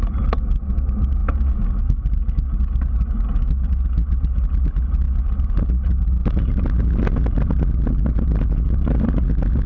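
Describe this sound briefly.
A bicycle riding along a paved trail, heard from a bike-mounted GoPro: steady low wind buffeting on the microphone over tyre rumble on the pavement.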